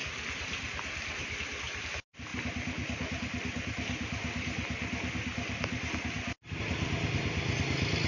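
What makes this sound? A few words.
motorcycle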